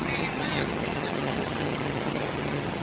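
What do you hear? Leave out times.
Surf breaking and washing up a beach at high tide, a steady rush of waves with wind noise on the microphone.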